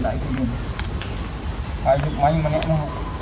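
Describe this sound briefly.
Steady, high-pitched chorus of insects droning without a break.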